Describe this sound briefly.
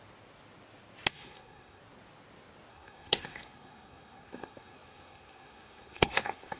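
Hand sledge hammer striking the back of a hatchet head whose blade is set on a small rounded stone, driving it in like a wedge to split the stone.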